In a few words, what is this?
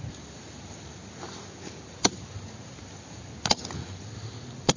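knocks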